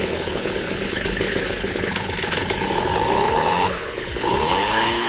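A handheld gas-powered leaf blower's two-stroke engine runs at high throttle. About four seconds in it drops briefly, then revs back up to a steady high pitch.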